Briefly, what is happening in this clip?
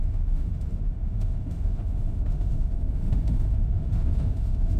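SsangYong Rexton Sports pickup being driven, a steady low rumble of engine and running gear with a faint constant hum and occasional light ticks.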